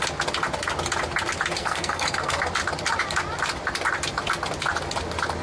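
Cabin noise of a Boeing 747-8I rolling along the runway after landing, spoilers up: a steady low drone from the engines under a dense run of sharp clicks and rattles.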